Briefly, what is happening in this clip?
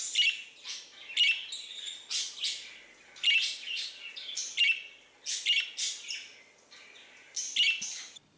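English budgie (show-type budgerigar) calling in a dense run of chirps and squawks, loud but not high-pitched.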